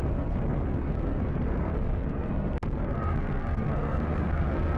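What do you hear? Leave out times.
Motorcycle engine running steadily at cruising speed under heavy wind rush on the microphone, the engine note shifting slightly in pitch.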